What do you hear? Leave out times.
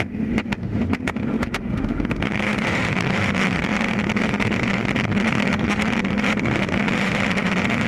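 Skateboard wheels rolling, heard from a camera mounted on the board.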